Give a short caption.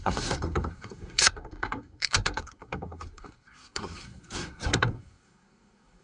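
Suntory Nama beer can handled on a metal table top with several sharp taps and knocks.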